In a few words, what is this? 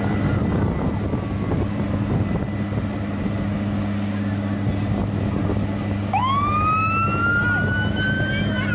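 siren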